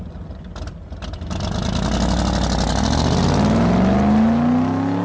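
A vehicle engine accelerating: its pitch rises steadily and it grows louder from about one and a half seconds in.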